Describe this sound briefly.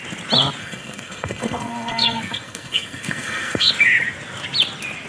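A flock of hens with a rooster clucking while they feed, many short overlapping calls.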